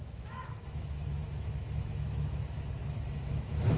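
Twin-turbo big-block V8 in a first-generation Camaro SS idling with a steady low rumble. A sharp knock near the end stands out above the idle.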